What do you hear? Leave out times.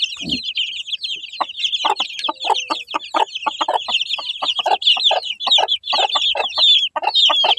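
A brood of Aseel chicks peeping constantly in a dense, rapid, high chorus.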